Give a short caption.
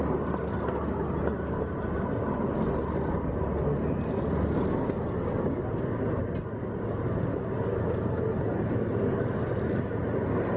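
Miniature amusement-park train running along its track, a steady mechanical running noise of the locomotive and the cars' wheels on the rails.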